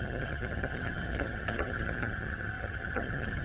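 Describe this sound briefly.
Off-road vehicle driving slowly over a rough woodland track: a low engine note that rises and falls, with frequent short knocks and rattles from the bumps.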